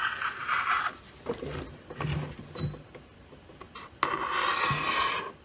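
Marker pen drawing lines on paper on a clipboard: two scratchy strokes, one about a second long near the start and a longer one about three and a half seconds in, with a few soft knocks from the pen and clipboard in between.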